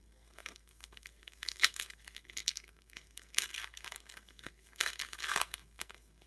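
Foil wrapper of a 2013 Topps Strata football card pack crinkling in the hands and being torn open: a run of short crackles, with a longer rip about five seconds in.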